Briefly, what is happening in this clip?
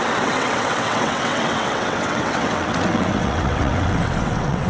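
Kenworth cab-over truck's diesel engine running as the rig drives slowly past, hauling a double trailer.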